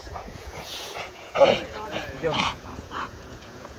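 A dog gives two short, loud barks, about one and a half seconds in and again a second later, amid faint voices.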